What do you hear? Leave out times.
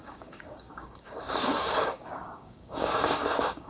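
Close-miked mouth sounds of eating spicy braised enoki mushrooms.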